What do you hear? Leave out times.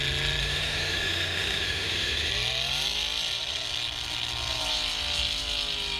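Lifted modified-class mud-racing pickup's engine revving hard as it accelerates through the mud pit.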